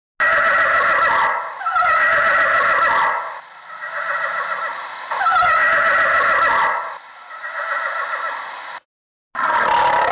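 Horse whinnying: three loud neighs, each falling in pitch at its end, with quieter neighing between them.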